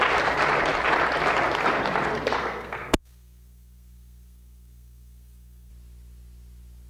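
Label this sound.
applause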